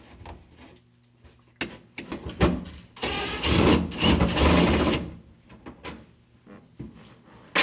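Cordless DeWalt impact driver hammering under a truck dash: a few short bursts, then a sustained run of about two seconds, and one more short burst near the end. Quieter rustling and clicks come before it.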